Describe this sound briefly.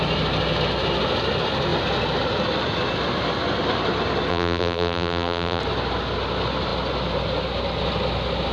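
Kuldeep 932 combine harvester's engine and threshing machinery running steadily while it cuts wheat, a loud continuous drone.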